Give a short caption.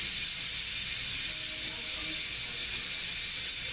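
High-speed handheld rotary tool with a number 3 carbide bit, stippling wood: a steady high-pitched whine with a fainter, higher overtone, its pitch dipping slightly now and then as the spinning bit is tapped into the stock.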